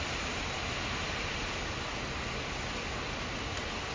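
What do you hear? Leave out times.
Steady outdoor background noise, an even hiss and hum.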